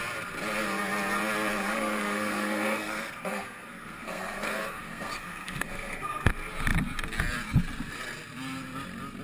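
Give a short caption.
Motocross bike engine heard from an on-board camera, revving hard and dropping off again and again as it accelerates and shifts around the track, with rough wind noise on the microphone.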